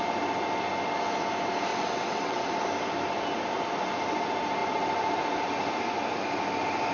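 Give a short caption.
JR East E235 series electric train starting off and accelerating from a station. Its traction inverter and motors give a steady electric tone while it stands.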